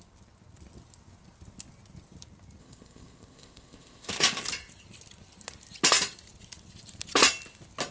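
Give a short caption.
Wood fire burning in a portable metal fire pit: scattered sharp snaps and clinks from the burning logs over a faint low rumble.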